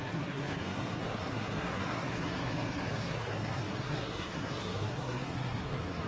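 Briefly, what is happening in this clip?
Steady road noise from cars moving slowly in congested traffic, a low engine hum under even tyre noise.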